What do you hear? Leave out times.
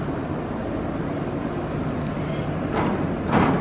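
Steady running noise of a catamaran crew transfer vessel under way close by.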